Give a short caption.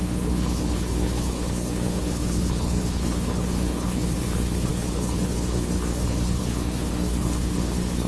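Steady electrical hum with a stack of overtones under a constant hiss, unchanging throughout; no other sound.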